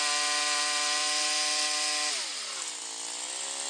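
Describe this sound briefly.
Bandsaw mill running as its band blade cuts through a hardwood burl log: a steady engine note over the hiss of the blade.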